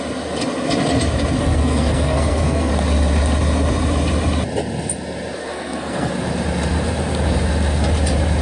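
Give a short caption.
Heavy diesel earthmoving machinery running, bulldozer and dump truck engines, a steady low hum with a deeper engine note that comes and goes and a few knocks.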